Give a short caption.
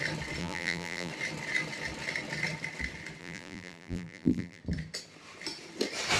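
Sewing machine running as it stitches a long, narrow fabric tie strip.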